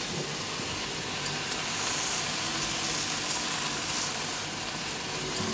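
Blueberry pancakes sizzling in a thinly oiled non-stick frying pan: a steady frying hiss.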